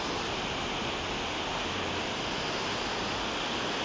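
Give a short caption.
Floodwater rushing fast through a channel, a loud steady rush of water.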